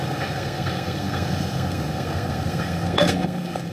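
A golf club striking a ball on a chip shot played off an indoor floor: one sharp click about three seconds in, over a faint low room hum.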